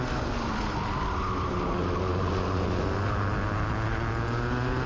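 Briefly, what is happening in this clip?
Rotax Mini Max 125 cc two-stroke kart engine at racing speed, its pitch falling off and climbing again several times as the kart slows for corners and accelerates out.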